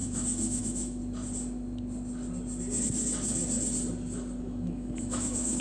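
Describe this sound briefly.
Black felt-tip marker scratching across paper in several separate strokes with short pauses between them.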